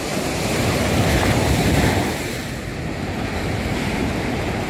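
Small sea waves breaking and washing up a sandy beach, swelling about one and a half seconds in and easing off a little after three.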